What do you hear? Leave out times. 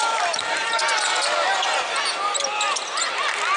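Live basketball game sound in a gym hall: a basketball bouncing on the hardwood court, many short sneaker squeaks, and the voices of players and spectators.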